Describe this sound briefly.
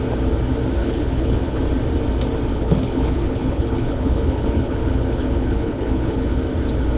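Steady hum of a Stago Start 4 coagulation analyzer and lab room, with a few sharp clicks.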